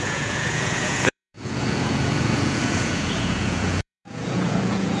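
Steady background hum of distant road traffic, with no distinct tool or metal sounds. It drops out completely twice for a moment.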